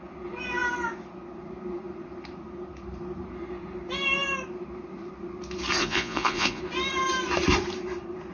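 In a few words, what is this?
cat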